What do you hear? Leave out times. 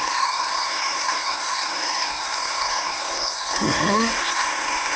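Electric face-cleaning brush buzzing steadily on its first, lower speed, its pitch dipping slightly now and then as the brush is pressed.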